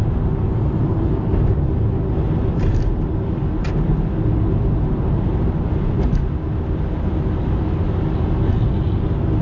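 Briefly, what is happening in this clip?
Car cruising at expressway speed, heard from inside the cabin: a steady low rumble of tyres on the road mixed with engine hum, with a few faint clicks.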